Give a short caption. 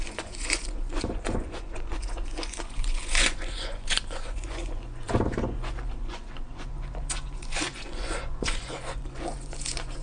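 Raw iceberg lettuce leaves being bitten and chewed close to the microphone.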